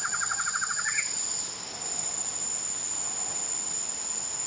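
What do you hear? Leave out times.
Insects sounding steadily on one high tone throughout.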